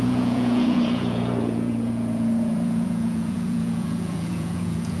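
An engine running steadily, its pitch shifting slightly up and down.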